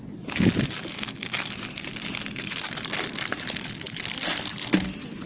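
Clear plastic wrapper crinkling as a sequin-covered notebook is handled inside it. The crackling starts abruptly about half a second in, runs in a dense stream of small crackles, and dies away shortly before the end.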